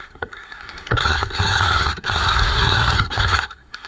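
Airsoft gun firing on full auto in two long bursts, a rapid rattle of shots. The first burst starts about a second in, and after a short break the second stops a little before the end.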